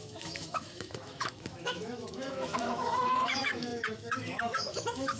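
Aseel chickens clucking: a string of short, sharp calls that come thicker and louder in the second half.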